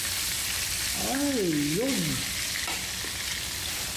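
Breaded torsilyo fish deep-frying in hot pork lard in a wok, a steady sizzle, as they are turned with metal tongs. A brief wavering hum rises and falls about a second in, and there is a single sharp click near the three-second mark.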